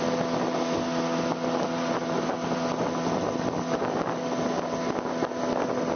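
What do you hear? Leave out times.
Motor of a long river canoe under way at steady speed: a constant engine hum with water rushing past the hull and wind buffeting the microphone.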